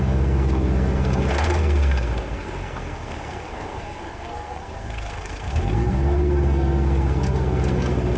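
Subaru Impreza WRX's turbocharged flat-four, with an Invidia cat-back exhaust, heard from inside the cabin pulling away at low speed: it runs under throttle for about three seconds, eases off, then pulls again from about five and a half seconds in. A sharp click about a second in.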